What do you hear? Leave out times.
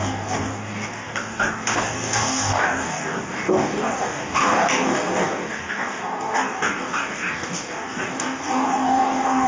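Scattered light knocks and clicks from handling the gravel cleaner and gravel in the emptied aquarium.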